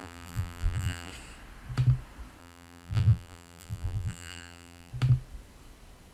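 Computer mouse and keyboard clicks, roughly one a second, each a short click with a low thump, as text boxes are selected and a formula is pasted in.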